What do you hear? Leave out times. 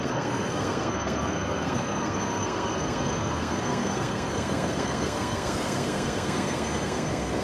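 E7/W7-series Shinkansen train rolling along the platform: a steady, loud rumble of wheels on rail, with a thin high steady tone over it.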